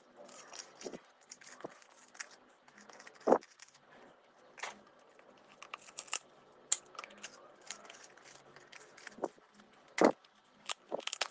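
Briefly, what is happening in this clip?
Small plastic slime tubs being handled and their snap-on lids pried open, making irregular sharp clicks and crackles of thin plastic, with fingers working the slime inside.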